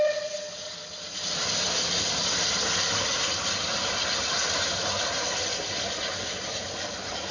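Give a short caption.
Rebuilt Bulleid Battle of Britain class steam locomotive 34052 passing close by, its exhaust and running noise growing louder as it approaches.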